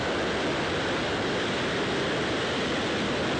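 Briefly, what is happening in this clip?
Freefall wind rushing across a skydiver's helmet-camera microphone.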